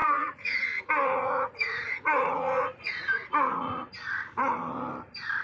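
Donkey braying: a long run of harsh hee-haw calls, about two a second.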